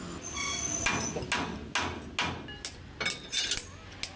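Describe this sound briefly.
Irregular sharp metallic clinks and knocks of steel leaf-spring leaves, clamps and hand tools being handled during refitting of a truck's leaf-spring pack.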